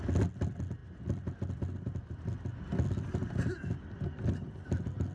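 Beijing Subway Changping Line train running at speed, heard inside the carriage: a steady low rumble with uneven knocking and clatter from the running gear.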